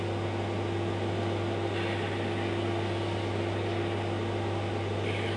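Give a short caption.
Extractor fan of a powder-coating booth running with a steady hum, together with the air hiss of an electrostatic powder-coating gun spraying.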